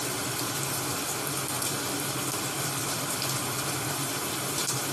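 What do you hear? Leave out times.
Ambient track of steady rain and a crackling wood fire: an even hiss with sparse sharp crackles.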